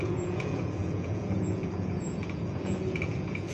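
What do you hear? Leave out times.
Interior of a moving trolleybus: low hum and road noise, a steady high electric whine, and frequent sharp clicks and rattles from the body and fittings over the road.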